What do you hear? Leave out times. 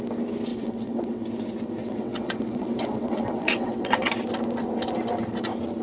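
Scattered small metallic clicks and scrapes as a change gear on an early-1950s Sheldon lathe's end gear train is worked loose by hand and slid off its stud.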